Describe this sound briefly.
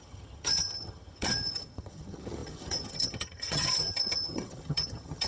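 Irregular sharp metallic clicks and clinks, several with a short high ring.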